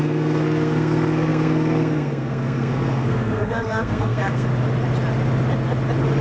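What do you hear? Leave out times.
1971 Pontiac Firebird's engine running steadily while lapping, heard from inside the car.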